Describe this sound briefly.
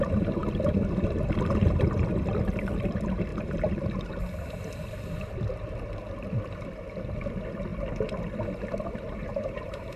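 A scuba diver breathing, heard underwater.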